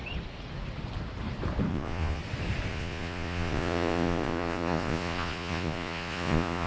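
Wind rumbling on a handheld camera's microphone over breaking surf, with water splashing as people run into the shallow waves.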